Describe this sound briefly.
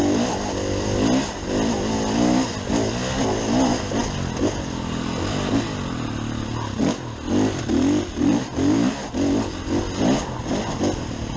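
Enduro dirt bike engine under way, revving up and down again and again as the throttle is opened and closed over the trail, with short knocks and rattles.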